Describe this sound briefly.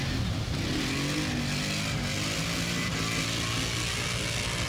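Quad (ATV) engine revving, its pitch rising and falling several times over a steady rush of noise.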